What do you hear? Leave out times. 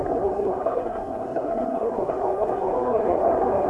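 Muffled rushing and gurgling of water heard by a camera held underwater in its waterproof housing, with scattered small clicks.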